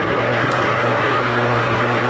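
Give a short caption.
Grizzly G4003 12x36 gear-head lathe running under power with its lead screw turning and driving the carriage in threading feed: a steady mechanical hum with a constant whine above it.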